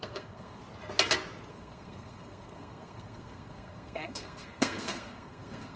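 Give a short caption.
Metal knocks and clanks from handling a Cobb grill's metal parts.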